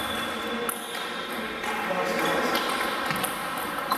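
Between points in a large sports hall: people talking in the background, with a few sharp table tennis ball clicks from play at other tables.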